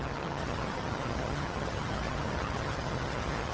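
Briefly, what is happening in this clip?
Steady rushing of a fast-flowing mountain river, an even hiss with no break.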